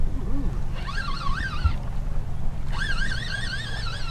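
Fishing reel cranked fast while reeling in a hooked fish: a whining tone that wavers up and down with each turn of the handle, in two spells starting about a second in and again a second later. Wind rumbles on the microphone.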